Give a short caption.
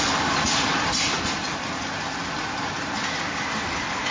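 An RFC 4-4-1 water filling machine for 5-litre bottles (four rinsing nozzles, four filling nozzles, one capping head) running.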